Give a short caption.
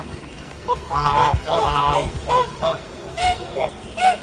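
Flock of domestic geese honking on the water.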